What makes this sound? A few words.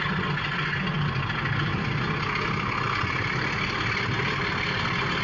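model train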